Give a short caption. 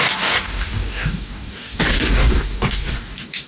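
Footsteps crunching in fresh snow.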